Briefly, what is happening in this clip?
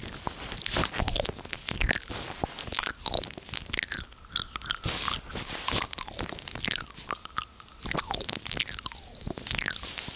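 Close-miked wet mouth sounds made right at the microphone: irregular clicks, smacks and licking noises in quick succession.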